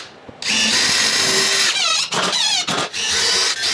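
Cordless DeWalt drill/driver running under load as it drives a long exterior screw into pressure-treated 4x4 lumber. It starts with a brief spurt, then a steady run of over a second, then shorter, uneven bursts with squealing high pitches toward the end.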